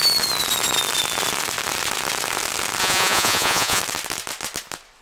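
A mass ignition of small ground fireworks: dense, rapid crackling with a whistle that falls in pitch over the first second and a half. The crackling thins into scattered pops after about four seconds, dies out briefly, then a few last pops sound at the end.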